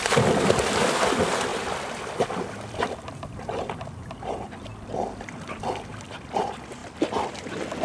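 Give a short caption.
Dogs swimming and wading through water, with sloshing and repeated short splashes from their paddling.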